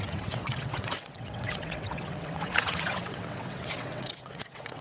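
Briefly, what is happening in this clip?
Water sloshing and trickling close to the microphone, with irregular knocks and a few brief dropouts.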